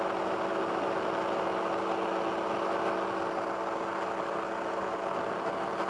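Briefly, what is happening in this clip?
Two-stroke microlight engine running steadily in flight, its drone mixed with a rush of air noise.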